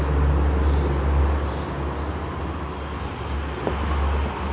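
Steady low rumble of background noise, with a few faint short high chirps over it.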